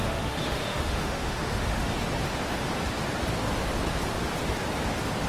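Steady loud rushing of a fast mountain river, an even roar of water.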